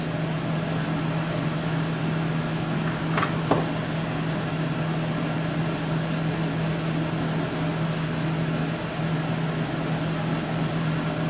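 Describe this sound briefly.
Steady low machine hum, like a fan, under a few sharp clicks and taps of small parts and tools being handled on a workbench.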